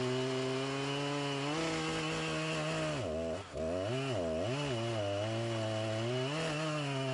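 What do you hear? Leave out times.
Stock Husqvarna 3120XP chainsaw's big two-stroke engine running at full throttle in a long, deep cut through a large log, its pitch sagging and recovering as the chain loads up in the wood.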